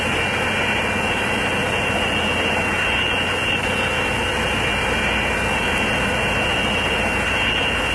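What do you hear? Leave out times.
Twin-engine propeller plane's engines running on the ground.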